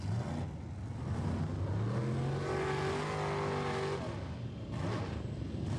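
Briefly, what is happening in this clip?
Mega mud trucks' engines revving hard and easing off again and again as they drive through a mud bog, the pitch sweeping up and down several times, with the hiss of the tires churning and spraying mud.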